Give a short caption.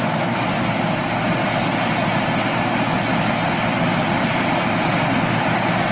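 New Holland 3550 AL combine harvester, with a six-cylinder Iveco/Fiat diesel, running steadily while harvesting barley.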